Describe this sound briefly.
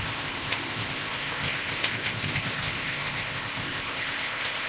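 N gauge model train running along the track: a steady whirr from its motor and wheels on the rails.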